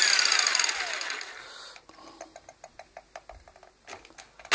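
The 600-watt motor of a Fiolent PMZ-600 jigsaw is switched on in short bursts with the gearbox open, running the newly replaced plunger and frame. Each burst comes on at once, then winds down over about two seconds with a whine falling in pitch. Light clicks come in between, and the second burst starts near the end. The test run shows the reciprocating mechanism now works properly.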